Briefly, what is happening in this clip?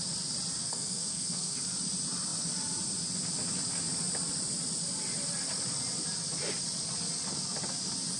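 Steady high-pitched insect chirring that does not change, over a faint low hum.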